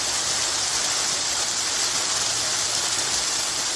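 Heavy rain on a moving car and its tyres hissing on the soaked road, an even, steady hiss heard from inside the car, with a low engine hum underneath.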